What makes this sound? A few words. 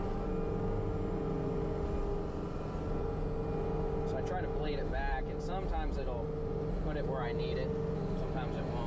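skid loader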